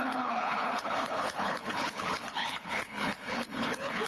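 Rapid sharp claps from spectators, about five a second, starting about a second in, over crowd voices.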